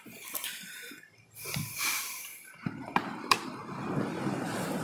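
Close handling of a plastic bottle with water in it, its cap being worked: a few sharp clicks, with short stretches of rustling and hiss.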